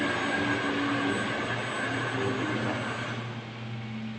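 Electric motors of vertical multistage booster water pumps running with a steady hum and whine. The sound becomes quieter and duller about three seconds in.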